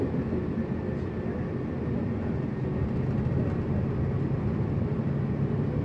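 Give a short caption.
Inside a New Flyer XN60 articulated natural-gas bus cruising at freeway speed.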